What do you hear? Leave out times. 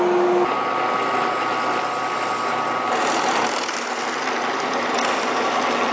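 Sliding compound miter saw running and cutting through aluminum T-track, the blade screeching through the metal over a steady motor whine.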